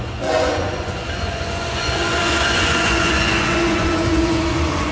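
A BNSF freight train's diesel locomotives: the horn's last blast ends about a second in. The lead units then close in and pass, with a growing engine and rail rumble and a steady tone above it from about two seconds in.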